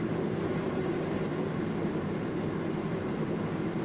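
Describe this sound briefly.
Steady cabin drone of a Cessna P210 Centurion in flight: its turbocharged six-cylinder engine and propeller running at a constant setting, with airflow noise. An even, low hum with no change in pitch or level.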